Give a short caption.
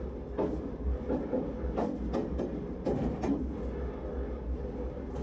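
Rail vehicle moving: a steady low rumble with frequent irregular clanks and knocks, over a faint steady tone.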